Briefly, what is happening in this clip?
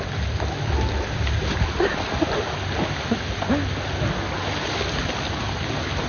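Splash-pad water jets spraying and splashing on wet paving, with wind rumbling on the microphone and faint distant voices.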